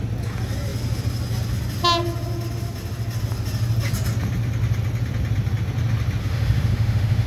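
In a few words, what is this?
train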